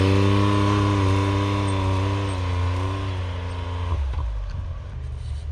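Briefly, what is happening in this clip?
Can-Am Maverick X3 Turbo RR side-by-side's turbocharged three-cylinder engine running close by, its pitch rising and falling with the throttle.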